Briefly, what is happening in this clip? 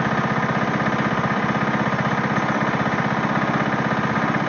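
Steady mechanical drone, like an engine or motor running, holding the same pitch throughout.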